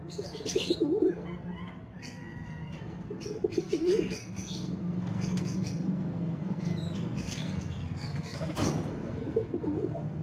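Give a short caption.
Racing pigeons cooing over and over, low wavering calls, with short sharp higher-pitched sounds now and then in between.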